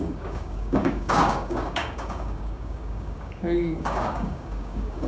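A vacuum cleaner being handled and set up, with several sharp knocks and clatters of its hose and wand; the motor is not running. A short voiced sound comes about three and a half seconds in.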